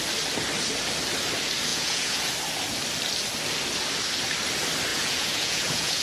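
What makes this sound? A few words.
water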